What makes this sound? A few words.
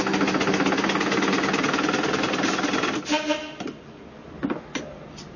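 sewing machine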